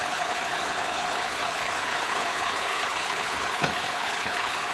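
Diesel locomotive idling: a steady engine and blower noise with a steady high hum, and a single sharp knock about three and a half seconds in.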